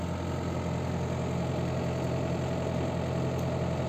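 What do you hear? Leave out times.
Diesel farm-machine engine idling steadily, with an even low-pitched hum that does not change.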